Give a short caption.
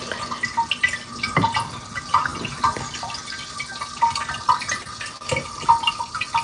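Tabletop ceramic cascade fountain: water trickling from glazed jug to jug into the bottom basin, a steady patter of small, irregular drips and splashes.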